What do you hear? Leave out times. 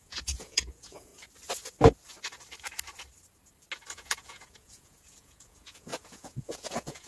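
Scattered metal clinks, taps and knocks of hand tools and engine parts being handled as connecting-rod caps are unbolted from the crankshaft.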